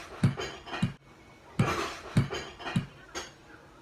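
Metal fork clinking and knocking against a plate while stirring and twirling saucy noodles, about seven sharp, unevenly spaced clinks.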